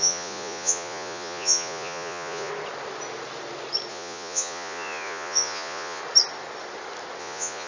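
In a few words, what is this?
black redstart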